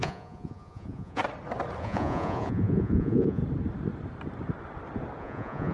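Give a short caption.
Skateboard on concrete at a skatepark: wheels rolling, with many sharp pops, clacks and landings as tricks are tried on a flat bar.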